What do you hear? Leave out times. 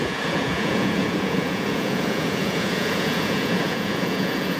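EP07 electric locomotive pulling a train of passenger coaches out of a station: a steady rolling rumble of the coaches' wheels on the rails.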